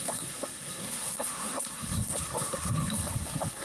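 Close-up eating sounds: a person biting, crunching and chewing food, with many small crisp crackles and wet mouth sounds, and a couple of louder low chewing sounds past the middle.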